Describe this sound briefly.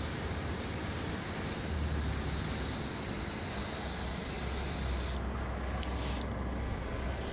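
Airbrush hissing in short spurts as its trigger is pressed and released, with brief breaks between sprays. A low rumble comes and goes underneath.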